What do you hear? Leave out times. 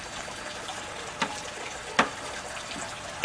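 Steady trickle of running water with a few sharp clicks.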